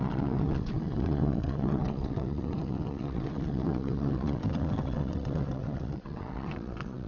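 Oxy-acetylene torch flame running steadily while it heats a cast iron pulley for brazing with brass rod. Near the end the noise drops away as the torch is pulled off.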